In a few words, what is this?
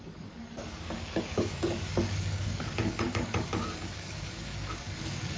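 frying pan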